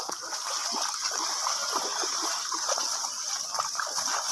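Feet wading through shin-deep floodwater: a steady run of irregular splashes and sloshing.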